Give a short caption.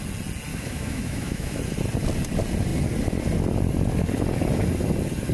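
Mountain bike being ridden down a rough downhill trail.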